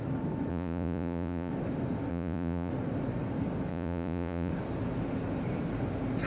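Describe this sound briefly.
Cabin noise of an Airbus A320neo climbing after take-off, its CFM LEAP-1A engines running steadily: an even rush of air and engine noise with a low hum and a higher steady tone running through it.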